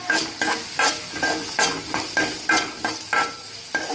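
A metal spoon stirring and scraping chopped onion, carrot and curry leaves frying in oil in a metal kadai. It gives sharp metallic scrapes with a slight ring, about three a second, over a steady sizzle.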